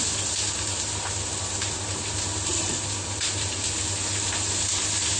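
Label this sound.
frying pan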